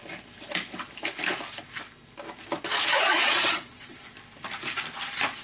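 Cardboard packaging being handled: scattered light knocks and rustles, with a louder scraping rustle about three seconds in as the inner cardboard tray is pulled out of the box.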